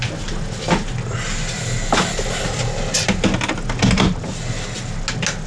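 Scattered clicks and knocks of objects being handled on a workbench, the loudest pair about four seconds in, over a steady low hum.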